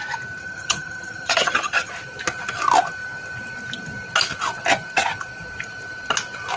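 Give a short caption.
Tomato sauce pouring and splatting from a carton onto seafood in a frying pan, with scattered clicks and scrapes of a utensil against the pan. A faint steady high tone runs underneath.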